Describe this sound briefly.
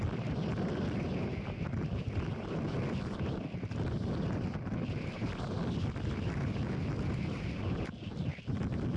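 Wind rushing over an action camera's microphone as a skier runs fast downhill, mixed with skis hissing and scraping on packed snow.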